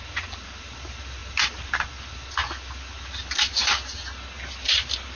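Steady low hum on the audio line, with faint small clicks at irregular intervals, about eight of them.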